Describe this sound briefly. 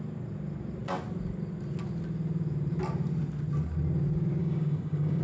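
Thin PVC electrical conduit being cut into stick lengths by hand, giving two sharp cracks.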